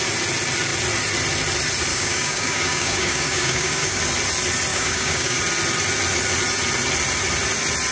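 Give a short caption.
Corded angle grinder with a cut-off wheel cutting through an electric motor's metal housing, a loud steady grinding whine.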